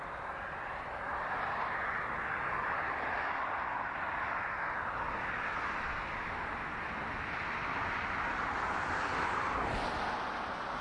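A Panavia Tornado GR4's twin RB199 turbofan jet engines running at high power on the take-off roll. The roar grows louder over the first couple of seconds and then holds steady.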